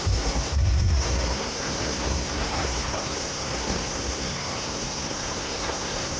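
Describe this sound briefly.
Wet mud and water sloshing as a flooded rice-paddy terrace is levelled by hand with a board and waded through, over a steady hiss like running water.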